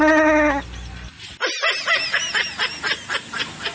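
A young goat bleats once, a loud wavering call lasting under a second. After a brief gap comes a quick run of knocks, about four a second, growing fainter.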